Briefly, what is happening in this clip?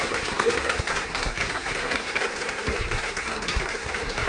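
Audience applauding.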